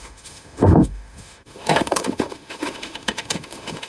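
Ratchet and oxygen sensor socket working the upstream oxygen sensor loose: two dull knocks, the second about half a second in, then light, irregular metallic clicking and scraping.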